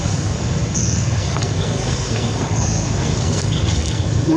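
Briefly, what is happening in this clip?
Outdoor ambience: a steady low wind rumble, with a few short, high bird chirps.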